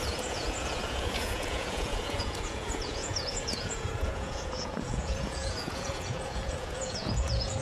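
Small birds chirping in repeated short, falling notes over a low outdoor rumble, with a faint steady whine from the RC crawler's electric motor as it creeps slowly over rocks, coming in about two seconds in.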